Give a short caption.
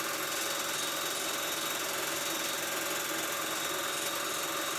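Film projector running steadily: an even mechanical whirr and clatter with a constant hum.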